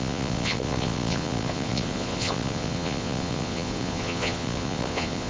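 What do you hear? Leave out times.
A person eating soft milkfish fat with her fingers: chewing.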